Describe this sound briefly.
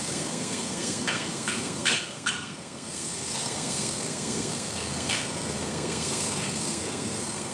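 Metal ladle clanging and scraping against a steel wok during stir-frying, over a steady frying hiss.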